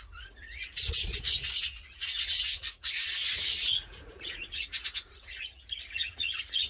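Aviary budgerigars and zebra finches chirping and chattering in many short, high calls. Two loud bursts of rustling noise come through: a short one about a second in and a longer one from about two to three and a half seconds in.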